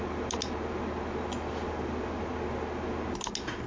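Computer mouse clicks: a quick pair about half a second in and a short cluster near the end, faint over a low steady hum.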